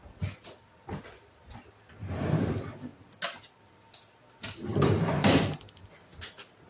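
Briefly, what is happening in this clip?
A kitchen drawer being opened and shut, with metal utensils clattering as they are rummaged through, and several separate knocks.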